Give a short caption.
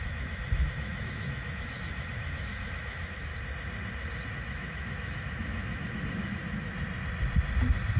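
Whine of a Scaleart RC scale Mercedes-Benz Unimog's electric drivetrain crawling slowly, growing louder as it comes closer.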